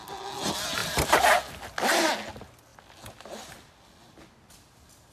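Talaria XXX electric dirt bike passing close on dirt, a rasping rush of knobby tyres and drivetrain with a faint motor whine. It peaks twice, about one and two seconds in, then fades as it rides away.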